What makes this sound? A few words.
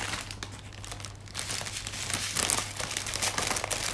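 plastic packaging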